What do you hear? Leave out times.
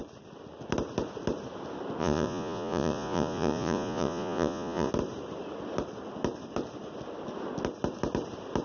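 Fireworks going off.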